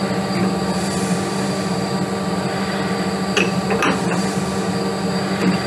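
Steady machine hum, with a few faint metallic clicks from a no-go thread gauge being turned by hand on a stainless-steel thread, about three and a half seconds in and again near the end.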